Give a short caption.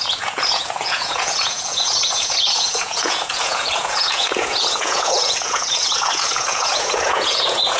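Hooves of a small herd of cattle clopping on a paved farm lane as the animals walk past.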